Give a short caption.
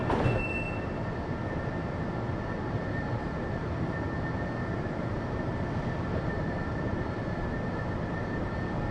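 Fuzhou Metro Line 4 train heard from the front cab at a station.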